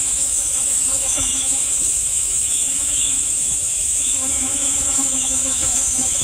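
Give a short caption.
Steady high-pitched drone of insects.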